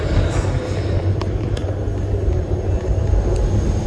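Steady low hum inside a lift car, with two faint clicks close together just under halfway through.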